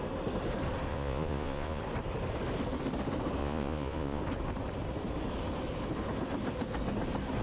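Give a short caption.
Freight train cars rolling past at speed close by: a steady, loud rush of steel wheels on rail.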